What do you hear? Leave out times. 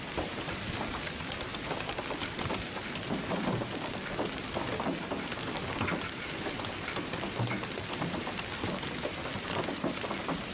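Heavy rain mixed with hail pelting wet, flooded paving: a dense, steady hiss scattered with many sharp ticks of hailstones and drops striking.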